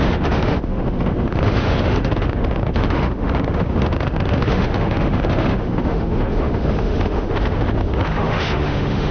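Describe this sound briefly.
Wind buffeting the microphone while riding a Sea-Doo personal watercraft over open water, with the jet ski's engine running steadily underneath.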